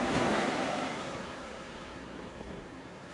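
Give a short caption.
Small waves breaking and washing up a sandy beach: steady surf.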